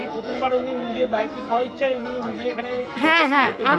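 Speech only: several people talking at once, with a louder, high-pitched voice rising and falling from about three seconds in.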